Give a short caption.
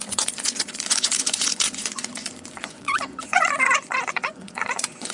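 Foil Pokémon booster-pack wrappers being handled, with dense, irregular crinkling and rustling.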